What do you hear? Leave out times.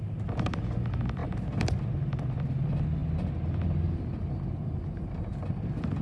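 City bus engine running and cabin noise heard from inside the moving bus, with a steady low drone.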